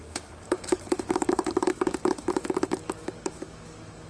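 A plastic-wrapped sketchbook being handled: a run of rapid, irregular clicks and crackles that starts just under a second in and stops about half a second before the end.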